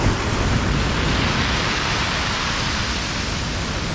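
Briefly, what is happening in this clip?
Ocean surf breaking and washing up a pebble beach, with wind rumbling on the microphone.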